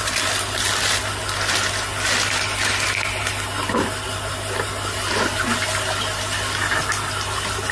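Water sloshing inside a clear plastic bag as it is handled, with the plastic crinkling and a sharper splash or knock about four seconds in, over a steady low hum.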